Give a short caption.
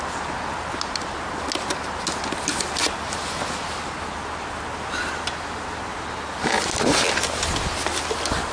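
Movement noise at night.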